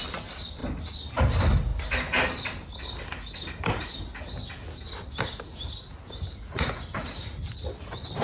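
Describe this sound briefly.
A farrier's hoof rasp filed in rough back-and-forth strokes across a horse's hoof wall and nail clinches, finishing a newly nailed shoe.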